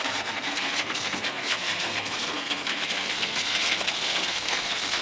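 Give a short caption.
Steel anchor chain running out over a boat's bow: a continuous dense rattle of links dragging across the deck plate and over the rail, with water splashing where the chain enters the sea.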